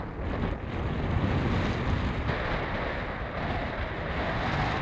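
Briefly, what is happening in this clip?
Wind buffeting the microphone.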